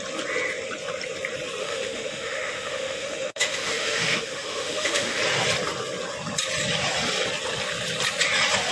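Chicken pieces sizzling steadily as they are fried dry with spices in a large black kadai, with a metal spatula stirring and scraping through them a few times in the second half. There is a brief dropout and click about three and a half seconds in.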